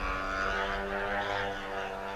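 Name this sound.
model aeroplane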